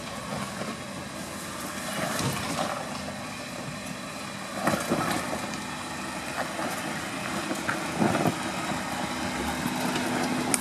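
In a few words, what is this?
car engine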